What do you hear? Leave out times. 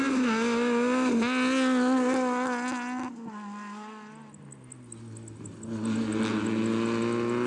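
Rally car engines at high revs: one car's note rises and falls rapidly with throttle and gear changes.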